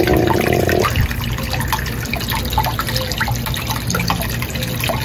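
Water trickling from a jacuzzi's wall jet into the shallow bottom of the tub, with faint scattered drips: the tub is filling slowly.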